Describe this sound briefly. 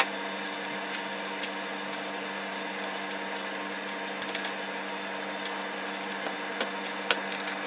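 Scattered small clicks and taps as the aluminium bottom cover of a MacBook Pro is refitted and screwed down by hand, over a steady low electrical hum.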